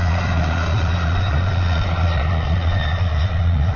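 Twin-engine jet cargo plane's engines at takeoff power: a loud steady rumble with a faint high whine on top.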